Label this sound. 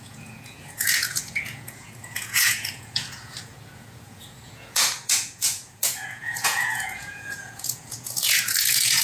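frying shrimp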